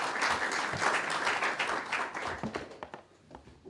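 Audience applauding: many people clapping together, thinning out in the last second or so into a few scattered claps.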